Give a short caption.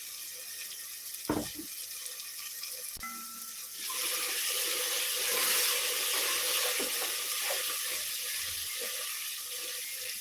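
Onion and tomato masala frying in a pot with a soft, steady sizzle.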